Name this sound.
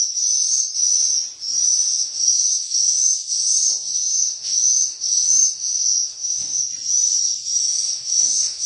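swiftlet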